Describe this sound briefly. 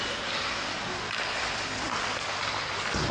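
Ice hockey warmup: pucks cracking off sticks and banging into the boards and glass, scattered irregular knocks, over the scrape and hiss of skates on the ice.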